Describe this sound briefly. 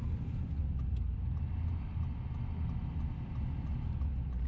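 Pickup truck driving, heard from inside the cab while towing a trailer: a steady low rumble of engine and road noise.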